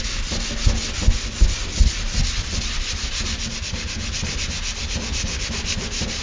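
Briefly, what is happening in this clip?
Dry sandpaper rubbed by hand over hardened primer and guide coat on a car's steel dash panel, in quick, even back-and-forth strokes that make a steady scratchy hiss. This is block-sanding the primer flat, cutting the guide coat away to show the low spots.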